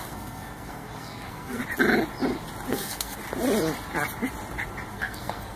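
Two dogs play-wrestling, with a few short dog vocal sounds, the loudest about two seconds in and another run about three and a half seconds in.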